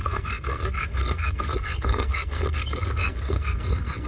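Boat motor running at low speed: a steady low rumble with a fast, uneven chopping above it.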